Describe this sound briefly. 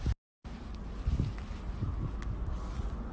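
Outdoor ambience picked up by a phone microphone.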